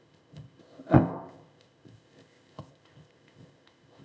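A spoon stirring a thick cornstarch-and-shampoo slime mixture in a plastic mixing bowl, knocking against the bowl a few times. The loudest knock comes a little over half a second in.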